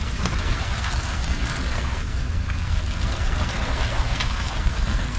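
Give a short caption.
Wind buffeting the microphone in uneven gusts over a steady wash of water noise from the sea.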